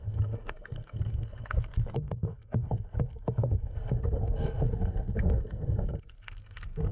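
Water noise picked up by a camera held underwater: a steady low rumble and gurgling with many sharp clicks and knocks. The rumble thins out about six seconds in while the clicks go on.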